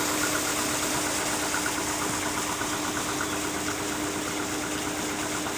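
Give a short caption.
A working narrowboat's engine running steadily as the boat pulls away from the lock, over the rush of churned and flowing canal water.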